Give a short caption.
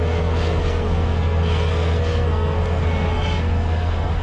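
Bobcat S250 skid-steer loader's diesel engine running steadily as the machine pushes snow, a low drone heard from inside the cab.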